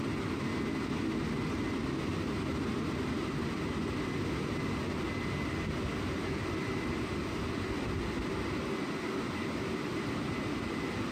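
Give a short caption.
WashTec SoftCare² Pro rollover car wash's drying blowers running steadily, a continuous rush of air with a faint steady whine.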